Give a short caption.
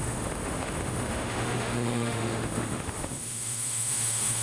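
Multirotor drone's electric motors and 15x5.5 propellers humming steadily in flight.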